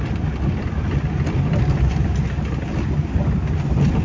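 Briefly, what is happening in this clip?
Car cabin road noise: the engine and tyres rumble steadily at low speed on an unpaved dirt road.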